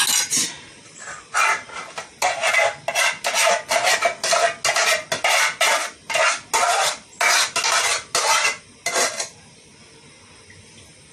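A utensil scraping and knocking inside an aluminium saucepan, about two strokes a second, as the pan is scraped out into a larger metal pot; the scraping stops about nine seconds in.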